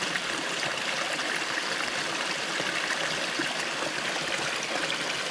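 Small rocky stream running over stones: a steady rush of water.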